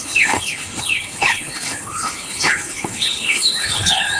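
Birds chirping: a run of short, faint chirps that sweep downward in pitch, over a soft outdoor hiss.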